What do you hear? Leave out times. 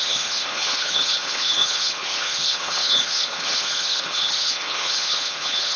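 Electric angle grinder running steadily with a constant motor whine while its disc grinds a forged steel axe head, the harsh grinding hiss swelling and easing in short repeated passes as the disc is pressed on and eased off.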